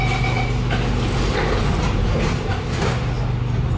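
Sliding doors of a Kawasaki Nippon Sharyo C751B metro car and the platform screen doors closing: a two-tone door-closing chime stops within the first second, then three knocks as the doors shut, the last and loudest about three seconds in. A steady low hum from the stationary train runs underneath.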